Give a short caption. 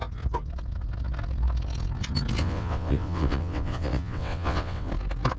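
Irregular clicks and scrapes of hand tools working on metal, over a low steady rumble.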